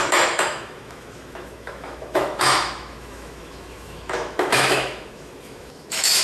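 Metal clinking and knocking in four short bouts a second or two apart, as a starter motor is fitted into a Yamaha XT225 motorcycle engine.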